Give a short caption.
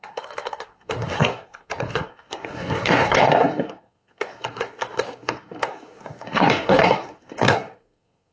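Power cord of a National Powerful & Compact canister vacuum cleaner being rewound into its cord reel in several bursts. The cable rattles and clatters as it is pulled in, with clicks between bursts.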